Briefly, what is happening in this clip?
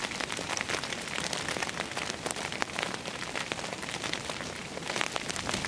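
Steady rain falling, an even hiss broken by frequent sharp ticks of individual drops landing close by.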